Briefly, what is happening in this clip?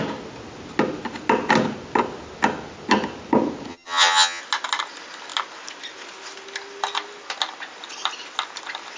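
Screwdriver turning the mounting screws of light switches into a metal gang box.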